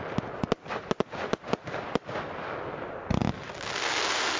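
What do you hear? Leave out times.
Skull Crusher firework cake firing: a rapid, irregular series of sharp cracks and bangs from its shots and crackling star bursts.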